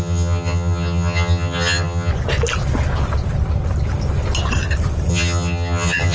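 A person eating kimchi by hand: wet chewing and mouth sounds with a few short clicks from the plate, over a steady low rumble. The loudest is a pair of short sharp sounds a little past five and a half seconds in.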